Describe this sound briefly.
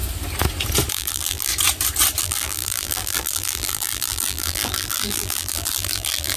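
Hand-preparation sounds while filling a banana-leaf parcel with food.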